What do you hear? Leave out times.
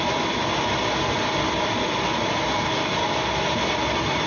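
Vacuum motor of a leaf-casting suction setup running steadily, an even whine over a rush of air, pulling wet paper pulp into the gaps of a comic book's paper wrap.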